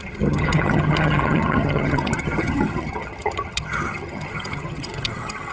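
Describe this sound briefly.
Scuba breathing underwater.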